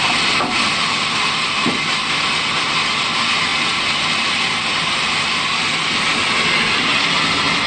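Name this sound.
band saw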